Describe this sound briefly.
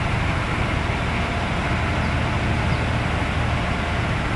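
Diesel engine of a Komatsu PC300-6 excavator running steadily while its arm is positioned.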